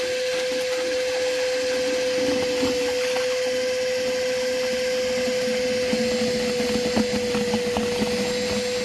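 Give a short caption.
Ridgid 18V cordless NXT 9-gallon wet/dry shop vacuum running with a steady whine.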